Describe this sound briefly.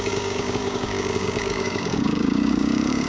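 2003 Honda CR125R's single-cylinder two-stroke engine being ridden, its pitch climbing and dropping again and again as the throttle is opened and closed.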